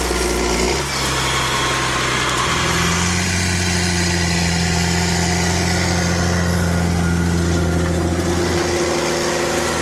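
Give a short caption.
Caterpillar Challenger MT765B rubber-tracked tractor's diesel engine running steadily under load while it pulls a disc harrow through stubble.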